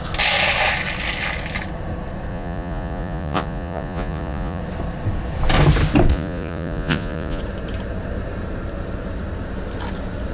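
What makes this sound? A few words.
rice pot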